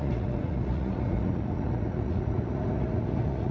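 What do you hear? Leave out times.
Cabin ride noise of a 2019 Nova Bus LFS CNG transit bus under way: the steady rumble of its Cummins L9N natural-gas engine and drivetrain, with a whine that slowly rises and falls in pitch. Bursts of rattling come in several spells through the stretch.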